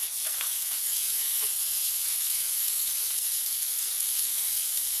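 Chopped ginger, garlic and green chilli sizzling in hot oil and butter in a frying pan, with Schezwan chutney just stirred in: a steady, even hiss.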